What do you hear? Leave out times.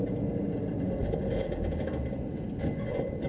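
Front-load garbage truck driving, its engine running with tyre and road noise heard close from the truck's side. The engine pitch rises and falls as the truck speeds up and slows.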